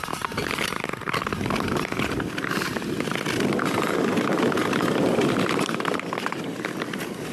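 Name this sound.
ice skates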